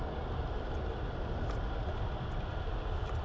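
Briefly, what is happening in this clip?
Wind rumbling over the microphone of a rider on a moving bicycle: a loud steady low rush, with a few faint light ticks now and then.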